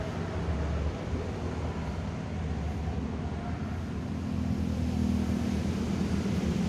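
A steady low engine drone with a faint hum, growing louder about four seconds in.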